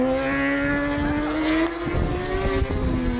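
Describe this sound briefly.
Racing motorcycle engines accelerating hard up through the gears. The pitch climbs, drops at each gear change and climbs again, over and over.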